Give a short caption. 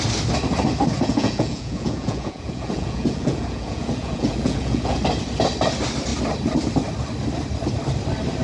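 Sri Lankan Class S12 diesel multiple unit train running at speed, its wheels clattering over the rails in a steady stream of knocks. It is heard from an open door of the carriage, so the rush of air is mixed in with the running noise.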